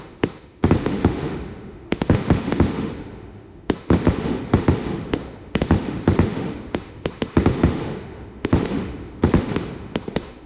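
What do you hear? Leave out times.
Three Dead Heat firework cakes firing together.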